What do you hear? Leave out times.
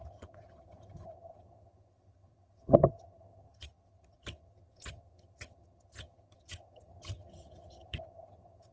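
Hands working slime and clay add-ins.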